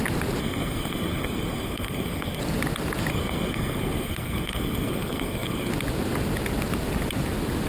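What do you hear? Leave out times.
Small sharp clicks and knocks of fishing tackle and a sit-on-top kayak, coming at irregular intervals over a faint low rumble, while an angler plays a fish on a bent rod.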